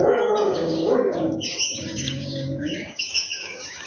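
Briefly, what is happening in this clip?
A flock of house sparrows chirping busily and continuously. Underneath, a lower pitched sound of unclear source comes and goes several times, and there are a few dull thumps.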